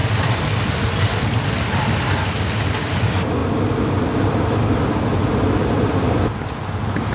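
Mountain stream water rushing over rocks: a steady, even rush whose tone shifts twice.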